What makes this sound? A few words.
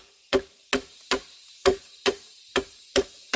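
machete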